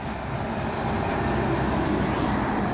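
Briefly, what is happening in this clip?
Road traffic passing: trucks and cars going by.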